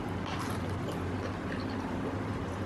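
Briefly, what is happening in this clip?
A person chewing a bite of fried chicken, with many small scattered mouth clicks and smacks, over a steady low hum.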